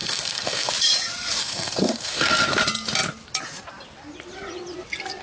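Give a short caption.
Metal spatula scraping fried brinjal slices out of a kadai of hot mustard oil and clinking them into a steel bowl, with the oil sizzling.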